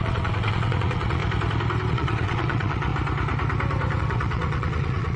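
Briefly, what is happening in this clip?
Kubota RT-120 Plus walking tractor's single-cylinder diesel engine running steadily under load while it pulls a disc plough through the soil.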